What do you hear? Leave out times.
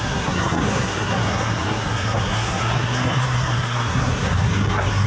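Heavy rain pouring down, heard as a faint, steady hiss.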